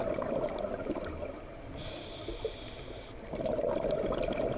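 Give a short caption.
Scuba diver breathing through a regulator underwater, about six breaths. Each breath is a short hiss on the inhale.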